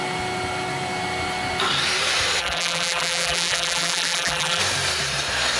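Electric mitre saw crosscutting a timber board. The motor runs with a steady whine, then about two seconds in the spinning blade bites into the wood and a loud, harsh cutting noise takes over.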